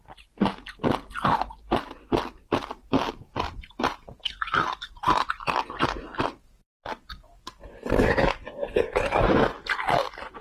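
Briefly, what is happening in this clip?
Close-miked chewing of shaved ice in passion fruit syrup.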